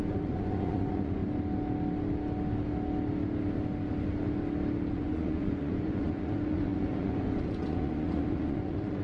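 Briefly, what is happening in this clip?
Steady cabin noise of a Boeing 787-8 airliner moving on the ground: a jet engine hum with a steady droning tone.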